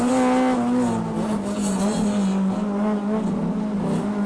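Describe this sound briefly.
Car engine running hard on a racetrack lap.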